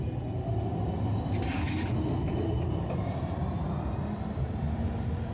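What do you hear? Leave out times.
Siemens Combino tram passing close by on its rails and pulling away: a steady low rumble of wheels and motors.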